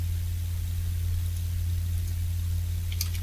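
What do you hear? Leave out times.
A steady low electrical hum in the recording.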